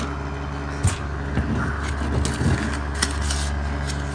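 Low steady electrical hum with a few light clicks and rustles of handling scattered through it, one sharper click a little past the middle.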